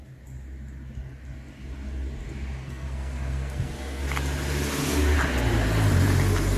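A motor vehicle's engine rumbling low and getting steadily louder, loudest in the last couple of seconds, as it draws close.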